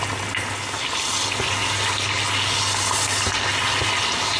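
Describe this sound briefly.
Bánh tiêu dough deep-frying in hot oil in a stainless steel pot: a faint, steady sizzle with two sharp ticks.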